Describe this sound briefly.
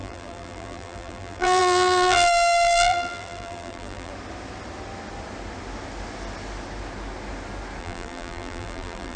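ST44 (M62-type) diesel locomotive with a two-stroke V12 diesel running steadily.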